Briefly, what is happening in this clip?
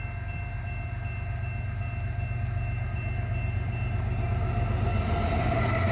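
Canadian Pacific freight train led by GE ES44AC diesel locomotives approaching, its horn holding a long chord over the engine rumble and growing louder.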